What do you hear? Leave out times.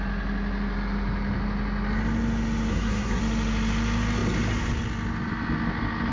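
Schwing SP 500 trailer concrete pump's engine running steadily under load while it pumps concrete.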